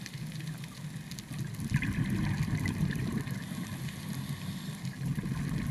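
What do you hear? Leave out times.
Scuba diver breathing through a regulator underwater.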